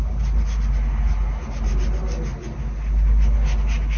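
A watercolour brush stroking across sketchbook paper: a run of soft, short scratchy strokes over a low steady hum.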